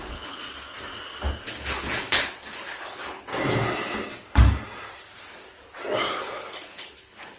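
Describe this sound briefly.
Knocks, clicks and rattles of a resistance-band bar and its metal clips being handled.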